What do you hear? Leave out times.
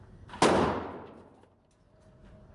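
Glock 19 9mm pistol firing steel-cased ammunition in an indoor range.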